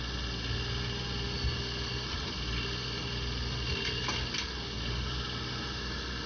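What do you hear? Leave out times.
Bobcat E35 mini excavator's diesel engine running steadily as the bucket digs and tears at a fallen pine's roots.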